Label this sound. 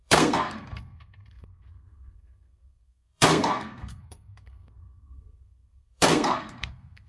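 pistol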